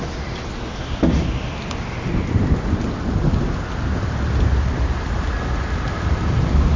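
A single sharp click about a second in, then a steady rushing noise like rain with a low rumble, slowly swelling.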